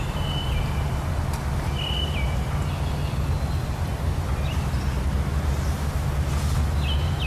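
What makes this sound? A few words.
bird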